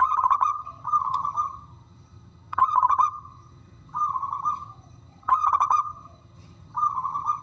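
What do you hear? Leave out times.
Zebra dove (perkutut) cooing.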